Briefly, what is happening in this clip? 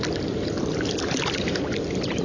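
Canoe being paddled on flat water: a faint, steady wash of water with the swish and drip of wooden-paddle strokes.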